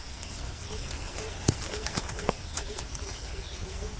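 An animal's faint low call, repeated about three times a second, over a steady low rumble. Two sharp clicks come near the middle.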